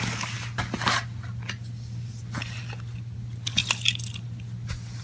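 Handling noise from a small toy train engine and tender turned in the hands: fabric rustling and a few light clicks, loudest near the start, about a second in and about four seconds in, over a steady low hum.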